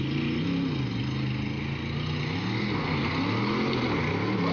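Modified tuff truck's engine revving hard as it drives the course, the pitch climbing and dropping several times as the throttle is worked.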